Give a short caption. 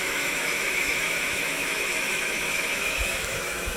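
Jacuzzi Lyndsey toilet's float-cup fill valve refilling the tank after a flush.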